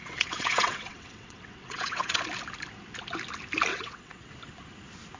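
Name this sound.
fish splash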